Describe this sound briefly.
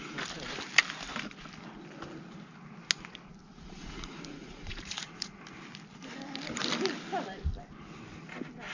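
Rustling and scraping of climbing rope, clothing and bark as a climber works against a pine trunk, with scattered sharp clicks of carabiners and rope hardware at irregular moments.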